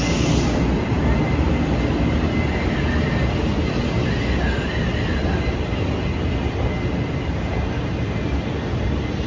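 Fu-Hsing passenger coaches rolling past at low speed, a steady rumble of steel wheels on rail that slowly gets quieter as the train pulls away.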